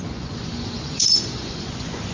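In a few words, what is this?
clink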